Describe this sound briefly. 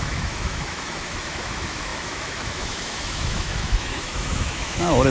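Steady rushing of flowing creek water.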